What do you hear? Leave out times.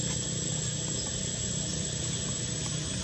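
Steady background noise.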